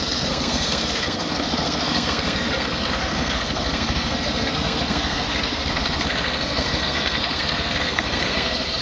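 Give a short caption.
Homemade engine-driven circular saw bench running steadily, its large blade ripping lengthwise through a teak log, with a constant high whine over the engine's rumble.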